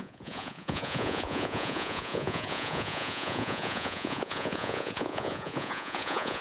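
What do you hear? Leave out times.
Rummaging through cardboard boxes and packets on metal shelving.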